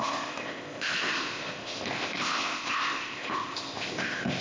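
Pickleball rally: sharp pops of paddles striking the hard plastic ball, roughly one a second, with fainter taps of the ball bouncing on the court in between.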